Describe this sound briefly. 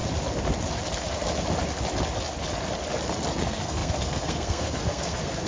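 Steady rushing and rumbling on the working deck of a pole-and-line tuna boat: water and running machinery, with a dense patter of small knocks and slaps throughout.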